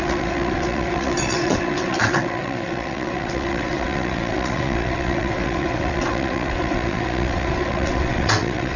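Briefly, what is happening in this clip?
Electric tram heard from inside the driver's cab, a steady hum with a few short clicks.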